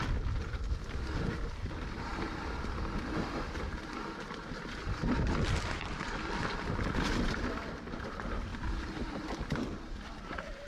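Mountain bike riding over a rough dirt trail: tyres rolling over the ground with scattered clicks and knocks, and two louder surges of noise about five and seven seconds in.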